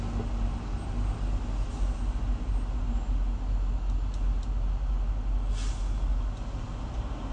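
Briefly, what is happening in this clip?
Semi-truck diesel engine idling with a steady low rumble.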